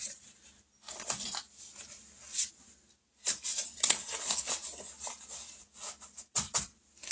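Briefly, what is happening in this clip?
Paper sheets and envelopes being handled: quiet, irregular rustling with light taps as they are shuffled and set down.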